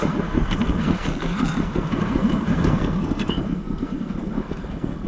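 Low, uneven rumble from a small fishing boat on the water, with rapid irregular flutter.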